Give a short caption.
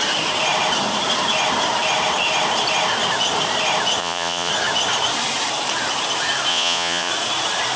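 Many birds calling at once: a dense, steady chorus of short chirps and calls.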